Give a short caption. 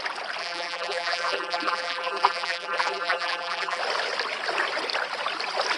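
Running water, like a small stream, babbling steadily.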